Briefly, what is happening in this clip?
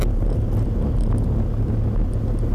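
Steady, loud low rumble of wind buffeting and road vibration on a bike-mounted action camera's microphone as a bicycle rides a steep road.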